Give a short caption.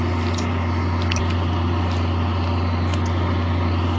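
A steady low hum, with a few faint clicks of a person chewing a peanut and caramel brownie candy bar.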